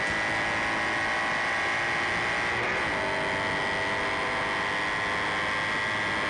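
Onboard sound of a Triumph Thruxton's parallel-twin engine running steadily at racing speed, with heavy wind rush over the camera. The engine note holds even apart from a brief dip about three seconds in.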